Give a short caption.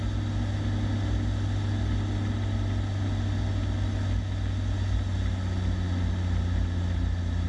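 Cessna TU-206D's turbocharged six-cylinder piston engine and propeller running steadily on the approach to landing, a loud droning with an even pitch.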